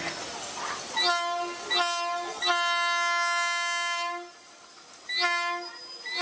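Indian Railways locomotive horn sounding two short blasts and one long, then two short and one long again, over the rushing noise of the train running.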